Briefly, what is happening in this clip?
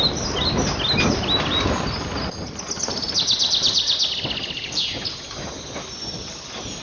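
Songbirds chirping and trilling.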